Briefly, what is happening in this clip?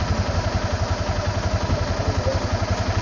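A vehicle engine idling steadily.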